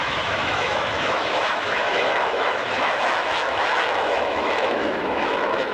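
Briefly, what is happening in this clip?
Twin-engine F/A-18 fighter jet taking off in afterburner and climbing away, its jet noise steady and unbroken.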